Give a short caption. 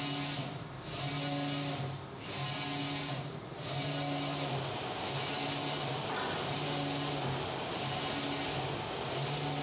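Wide-format flex banner printer running, its print-head carriage shuttling back and forth across the media.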